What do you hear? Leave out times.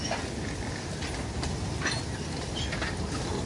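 Loaded narrow-gauge sugarcane wagons rolling past.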